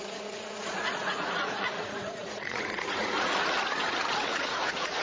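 Studio audience laughing, swelling about half a second in and louder again about two and a half seconds in.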